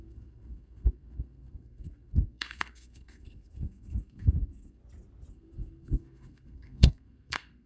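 Makeup items being handled: a series of dull, low knocks and taps, with a few short hissing bursts, one near the start and two close together near the end.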